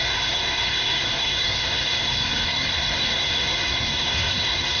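Steady electrical machine hum with a faint high-pitched tone, unchanging throughout.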